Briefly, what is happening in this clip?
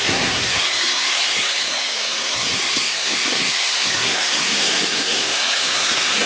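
Steam locomotive letting off steam in a loud, steady hiss.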